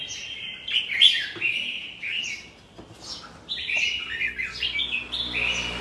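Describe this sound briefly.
Caged red-whiskered bulbuls chirping and singing in a quick, continuous string of short, clear notes.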